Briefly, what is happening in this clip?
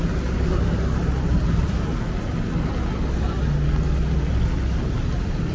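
Steady low city-street rumble with a faint, even hum underneath.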